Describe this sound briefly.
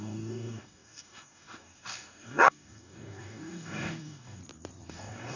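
Pomeranian growling aggressively in low stretches.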